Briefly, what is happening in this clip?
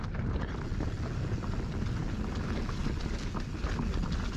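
Specialized Stumpjumper Evo Alloy mountain bike descending dirt singletrack at speed: a steady rush of tyre and wind noise, with frequent small clicks and knocks as the bike rattles over roots and stones.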